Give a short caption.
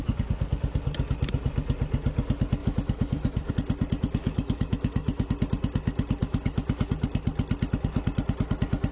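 Yamaha SR400's single-cylinder four-stroke engine, breathing through a MotorRock fishtail up-muffler, idling with a deep, fast, even beat just after being kick-started.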